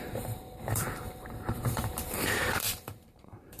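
Polymer airsoft magazine scraping and clicking faintly against the magazine well of a Tippmann M4 airsoft rifle as it is worked in and out, with a sharper click near the end. The magazine is hard to engage, which the owner puts down to a stiff magazine catch.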